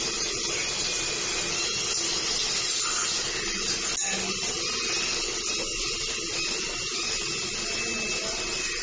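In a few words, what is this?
kitchen utensils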